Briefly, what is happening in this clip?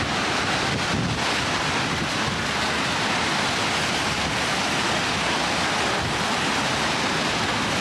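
Loud, steady rush of wind and heavy rain on the microphone.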